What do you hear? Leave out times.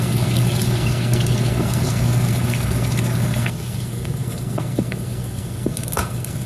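Pork burger patties sizzling in oil in a frying pan over a steady low hum.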